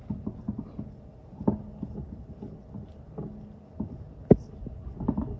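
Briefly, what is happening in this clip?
Irregular knocks and clinks of hand work on a car wheel during a tire change.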